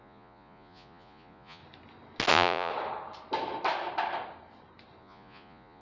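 Handgun shots from a quick draw: one very loud shot, then three more sharp reports in quick succession about a second later, each ringing off the concrete walls of an indoor range. A few light clicks come just before the first shot.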